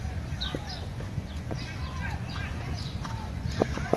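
Hoofbeats of a trotting horse on the sand footing of a dressage arena: a few soft, irregular thuds over a steady low background rumble.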